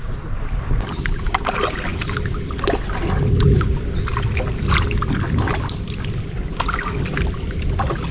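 Kayak paddle strokes in canal water: the blades splashing and dripping in loose, irregular bursts over a low rumble.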